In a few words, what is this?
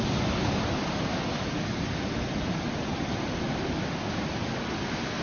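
surf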